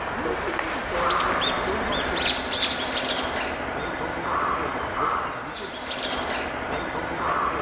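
Common kingfisher giving high, thin calls in two bursts of short arched notes. The first burst starts about one and a half seconds in and climbs in pitch over two seconds; the second is a shorter run about six seconds in.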